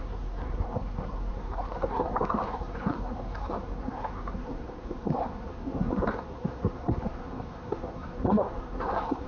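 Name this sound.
wading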